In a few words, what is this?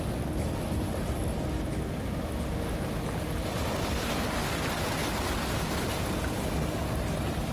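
waves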